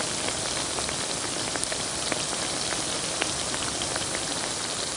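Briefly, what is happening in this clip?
Potato smileys deep-frying in hot oil.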